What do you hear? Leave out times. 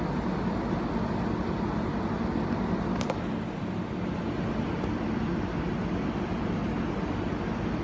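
Outdoor condenser unit of a Saijo Denki split-type air conditioner running with a steady low hum and fan noise.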